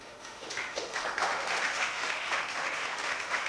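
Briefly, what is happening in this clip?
Audience applauding.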